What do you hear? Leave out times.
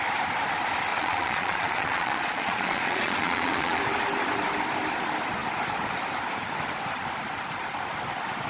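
Road traffic echoing inside a concrete highway tunnel.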